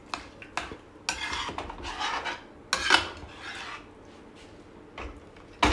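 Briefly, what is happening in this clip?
Steel spatula scraping and knocking against a steel kadhai as a thick vegetable mixture is stirred and mashed, in irregular scrapes and taps.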